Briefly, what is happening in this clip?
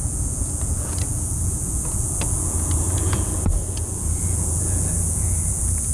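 A steady high-pitched buzz of insects over a low rumble, with light clicks of a compound bow and arrows being handled.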